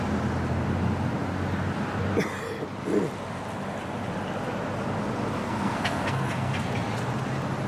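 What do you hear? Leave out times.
Steady low engine rumble of road traffic.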